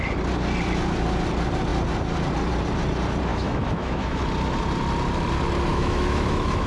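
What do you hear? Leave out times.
Rental go-kart engine running hard under the seat, heard from onboard.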